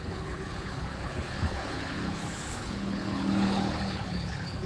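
A motor vehicle's engine running close by, its hum growing louder to a peak about three and a half seconds in and then easing off, as if passing.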